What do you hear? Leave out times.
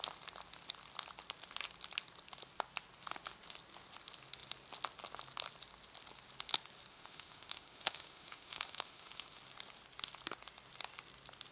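Plastic packaging around a brush crinkling as it is handled, a dense, irregular run of sharp crackles.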